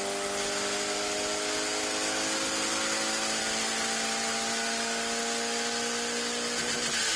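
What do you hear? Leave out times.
Mazda MX-5 (NA Miata) race car's four-cylinder engine making a full-throttle pull on a chassis dyno.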